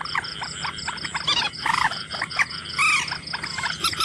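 Frogs calling in chorus, many short arching calls, over an insect's steady high-pitched pulsing at about eight pulses a second.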